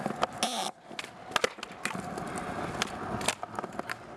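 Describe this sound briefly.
A cheap Walmart skateboard rolling on concrete with a steady wheel rumble. Sharp clacks come again and again as the tail pops and the board and wheels slap down during flat-ground tricks.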